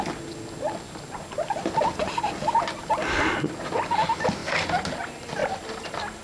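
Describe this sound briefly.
Guinea pig mother and newborn pups moving about in their bedding.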